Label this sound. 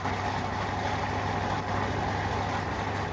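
truck engine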